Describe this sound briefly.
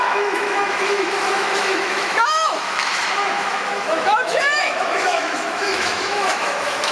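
Ice hockey rink in play: voices shouting and calling throughout, with several sharp bangs of the puck, sticks or bodies hitting the boards and glass.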